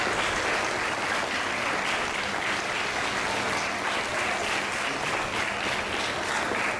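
An audience applauding steadily: many hands clapping in a dense, even patter.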